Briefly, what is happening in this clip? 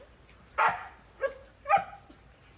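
A dog barking.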